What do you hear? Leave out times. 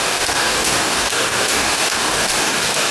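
Sperm whale's regular echolocation clicks picked up by a deep-sea hydrophone.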